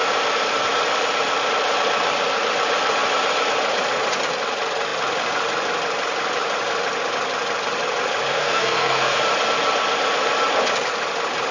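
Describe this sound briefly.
Car engine idling steadily while the automatic transmission is shifted into gear.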